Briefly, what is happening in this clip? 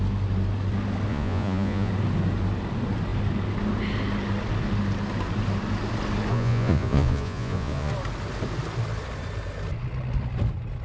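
Motorboat engine running under wind and water noise.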